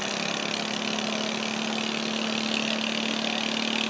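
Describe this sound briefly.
International Harvester Cub Cadet garden tractor engine running hard and steady under load as it pulls a weight-transfer sled, its pitch holding constant throughout.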